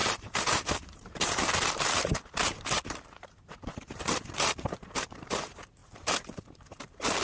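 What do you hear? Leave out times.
Thin plastic shopping bags stuffed with clothes crinkling and rustling as they are handled, in irregular bursts with sharp crackles.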